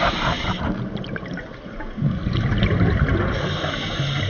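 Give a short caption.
Scuba diver breathing through a regulator, heard underwater.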